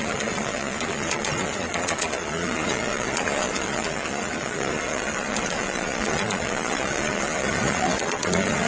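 Engine of an off-road 4x4 running as it drives through a river, heard inside the cab, with water washing against the vehicle and the cab rattling. The engine grows louder near the end.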